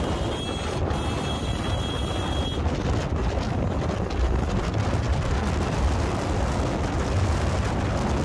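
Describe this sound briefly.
Sport motorcycle cruising steadily in fifth gear at highway speed, its engine running under heavy, steady wind noise on the microphone.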